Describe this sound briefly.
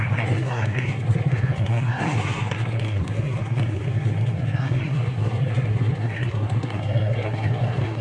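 Engines of several front-wheel-drive stock cars running and revving on a dirt track, rising and falling in pitch over a steady low drone.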